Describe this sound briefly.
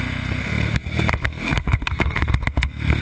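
Motocross bike's engine revving hard and easing off as the bike is ridden around a dirt track, its pitch climbing in repeated rises. Constant buffeting and jolts hit the bike-mounted microphone.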